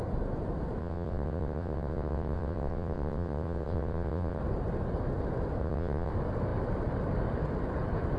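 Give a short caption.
Distant ocean surf breaking on a beach at low tide: a steady low rumble with no separate breakers standing out.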